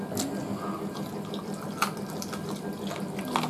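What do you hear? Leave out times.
Fingers mixing rice and curry on steel plates and eating by hand: wet squelching and smacking.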